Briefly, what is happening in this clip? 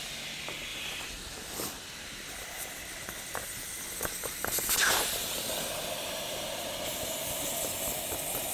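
Air valves on the inflatable air beams of an Opus OP4 camper-trailer annex being unscrewed.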